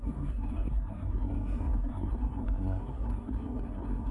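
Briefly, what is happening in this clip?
Bicycle rolling over a gravel path with wind buffeting the action camera's microphone.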